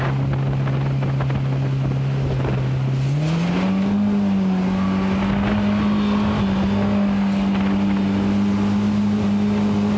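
Mercury outboard jet motor running at speed, driving the boat upriver: a steady engine drone that rises in pitch about three seconds in and then holds at the higher note.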